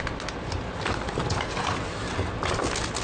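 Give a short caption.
Unboxing a motherboard: the cardboard box and its inserts are handled, and the board's anti-static bag crinkles. It comes as an irregular run of rustles, crinkles and light knocks, with a few louder bursts.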